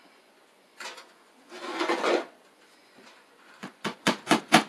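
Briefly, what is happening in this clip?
Ground wire being run and fastened along the joists with a hammer and cable staples: scattered knocks and stretches of scraping and rustling.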